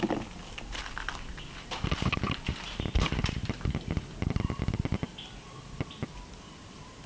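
Rustling and crackling of cherry tomato vines and leaves being handled as ripe Sungold tomatoes are picked by hand, for about five seconds. A single sharp click follows about five and a half seconds in.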